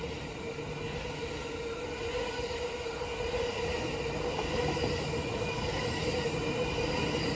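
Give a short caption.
E26 series sleeper coaches running through a station at speed, the wheels rumbling on the rails with a steady high squeal.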